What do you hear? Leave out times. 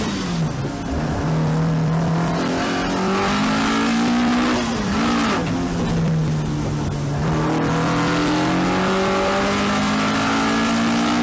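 Onboard sound of a 2-litre Alfa Romeo Giulia GTJ race car's twin-cam four-cylinder engine at racing pace, heard from inside the car.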